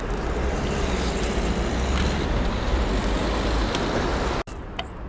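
Steady outdoor road-traffic noise with a low rumble. It cuts off abruptly about four and a half seconds in, leaving a quieter background.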